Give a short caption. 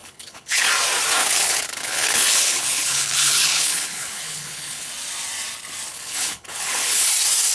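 Plastic wrap being pulled off its roll in long stretches and wound around moving blankets, a hissing, crackling tear that repeats with short pauses.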